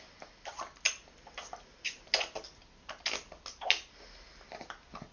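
A six-month-old baby eating mashed yams with his hands, sucking and smacking them off his fingers: a run of irregular short smacking clicks, loudest about half a second in and again about three and a half seconds in.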